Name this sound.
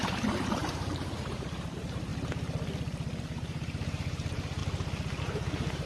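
outboard motor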